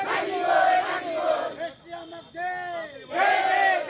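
A crowd of protesters shouting slogans together in long, loud phrases, with a short break between them about two seconds in.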